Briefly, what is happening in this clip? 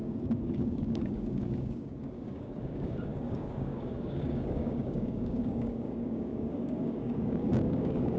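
Subaru Legacy BM's boxer engine pulling hard on a track lap, heard from inside the cabin through a dashcam microphone as a dense rumble.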